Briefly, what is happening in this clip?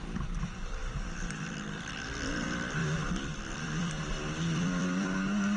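Honda CRF250's single-cylinder four-stroke engine racing on a motocross track, its pitch rising and falling over and over as the rider opens and closes the throttle, heard from a helmet-mounted camera.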